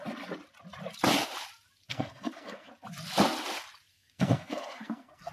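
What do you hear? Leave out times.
Water being bailed with a hand scoop.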